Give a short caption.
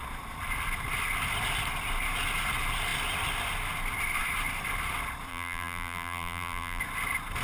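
Yamaha XT660Z Ténéré's single-cylinder engine running while riding along a gravel road, mixed with wind noise and tyre noise on the gravel.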